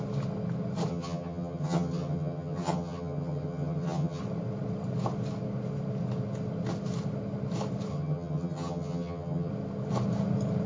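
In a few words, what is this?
knife chopping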